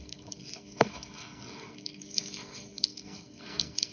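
Wet, sticky glitter slime being squished and pulled between the fingers, giving faint sticky clicks and crackles, with one sharper click about a second in.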